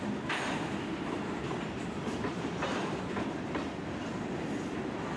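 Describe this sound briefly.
Heavily loaded freight cars of a long Kansas City Southern train rolling past, steel wheels clacking over the rail joints with scattered metallic clanks and knocks.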